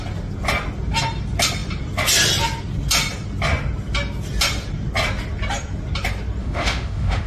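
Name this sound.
breathing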